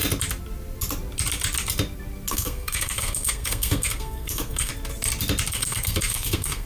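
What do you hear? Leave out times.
Fast typing on a Redragon K552 tenkeyless mechanical keyboard fitted with HyperX Pudding double-shot PBT keycaps: a dense run of key clicks.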